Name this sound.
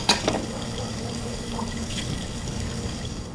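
faucet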